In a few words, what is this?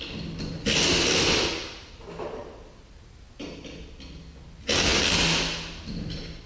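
garage door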